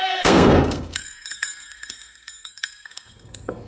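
A single loud rifle shot, fired into the air about half a second in. It is followed for about two seconds by a high steady ringing, with a scatter of small clinks and ticks.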